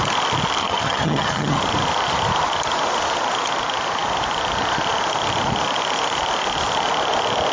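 Distant radio-control model airplane's motor, a steady high whine as it flies overhead, with a rapid even high ticking, about four to five a second, and wind noise. A dull thump about a second in.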